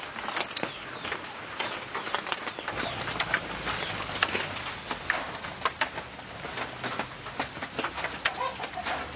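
Wood fire crackling under a clay cooking pot, with many short sharp pops, while birds call in the background.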